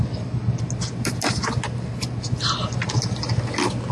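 Scattered light clicks, taps and rustles of a cardboard board book being picked up and handled, with the sharpest taps about a second in and again near the end. A low steady hum runs underneath.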